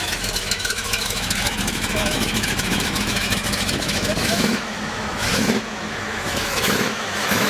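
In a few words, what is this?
truck engine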